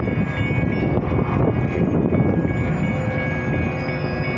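Metra commuter train running past a road grade crossing, a steady rumble, with the crossing's warning bells sounding as steady high tones. The gates start to lift about four seconds in, a sign that the train has cleared.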